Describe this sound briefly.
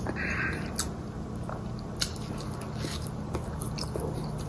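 A person chewing a mouthful of soft cheeseburger slider with small wet clicks.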